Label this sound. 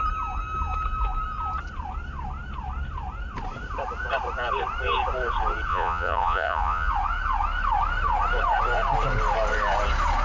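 siren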